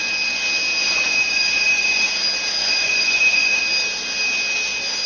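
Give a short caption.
Steady, even hiss of steam escaping from the standing steam locomotive 3265.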